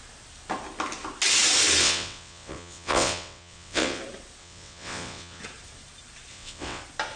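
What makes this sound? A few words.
power tool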